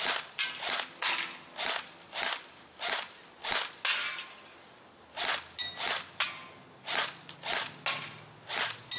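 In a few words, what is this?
airsoft gun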